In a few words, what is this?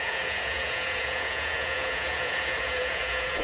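blender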